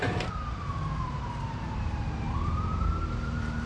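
A metal-cutting band saw's noise stops about half a second in. Then a siren wails: one tone that slowly falls, climbs quickly about two seconds later and holds high, over a steady low rumble.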